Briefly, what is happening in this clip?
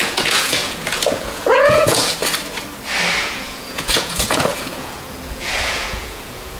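Calico cat and white kitten play-fighting on a wooden floor: scuffling, claw scrabbles and light thumps.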